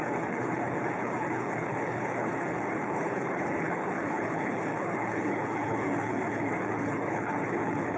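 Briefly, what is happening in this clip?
Steady cabin noise inside a Boeing 777-300ER taxiing before takeoff: the rush of its GE90 engines and air conditioning, with a steady whine and a low hum.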